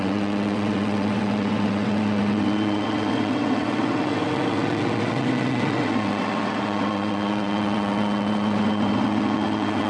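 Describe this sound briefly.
6.7-litre Cummins inline-six turbo diesel running under load on a chassis dyno, with a faint turbo whistle over the engine note.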